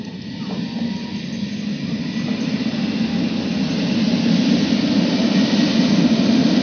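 ETR 521 'Rock' double-deck electric regional train running along the platform toward and past the microphone. It makes a steady rumble that grows louder all through.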